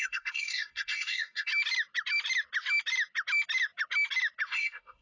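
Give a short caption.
Grey francolin calling: a few single shrill notes.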